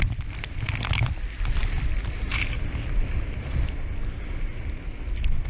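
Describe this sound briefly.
Sea surf washing and splashing around a kayak as it is paddled through breaking waves, with wind rumbling on the action camera's microphone.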